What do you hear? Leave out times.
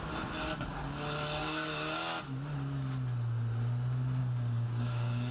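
SEAT Supercup race car's engine at racing speed, heard from inside the cabin.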